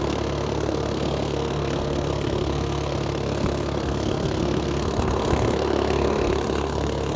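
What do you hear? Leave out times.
Small 7 hp long-tail mud motor engine, stage 1 modified, running hard and steadily.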